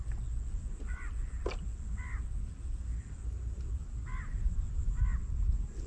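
A crow cawing: about six short, harsh caws, irregularly spaced, over a low steady rumble, with one sharp click about one and a half seconds in.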